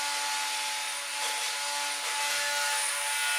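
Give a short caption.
Nerf Ultra blaster's electric flywheel motors running with a steady whine, but no dart fires: the blaster is jammed.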